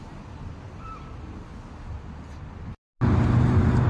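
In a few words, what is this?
engine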